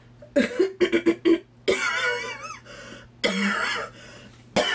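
A woman coughing hard in a fit: a quick run of short coughs, then longer strained, choking vocal sounds between further coughs, with a last cough near the end.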